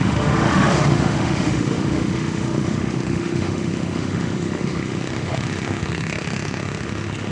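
A motorbike engine running steadily with a low hum, growing slowly fainter as it moves away.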